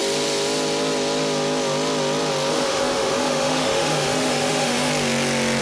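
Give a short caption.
A 1600 lb unlimited mini rod pulling tractor's engine runs at full throttle hauling the sled.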